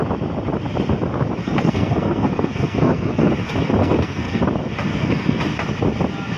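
Passenger train running along the track, heard from an open carriage window: a steady, dense clatter of wheels on the rails.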